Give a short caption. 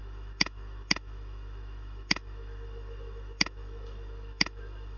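Computer mouse clicking: about fourteen sharp single clicks at irregular intervals, over a steady low hum.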